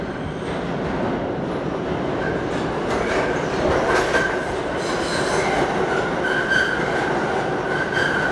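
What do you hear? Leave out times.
Kawasaki R188 subway train pulling into the station and braking.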